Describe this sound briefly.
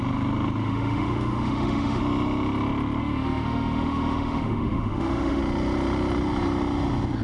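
Adventure motorcycle engine running while riding.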